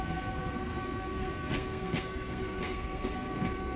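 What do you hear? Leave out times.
Coach wheels clattering over rail joints on a moving express train hauled by a WDM-3A diesel locomotive.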